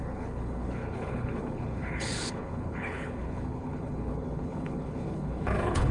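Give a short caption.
Crows cawing a couple of times over a steady low outdoor drone.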